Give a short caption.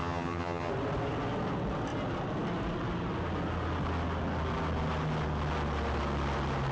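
C-130H Hercules with its four turboprop engines, flying low overhead on approach to land.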